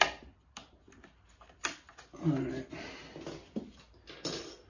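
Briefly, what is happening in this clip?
Hand tools and bolts clicking and tapping against a dirt bike's clutch cover and cover guard as they are fitted and tightened.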